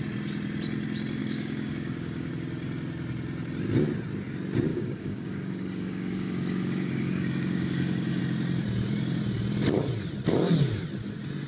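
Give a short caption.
A 2013 Suzuki Hayabusa's inline-four engine idling steadily through a Two Brothers aftermarket exhaust.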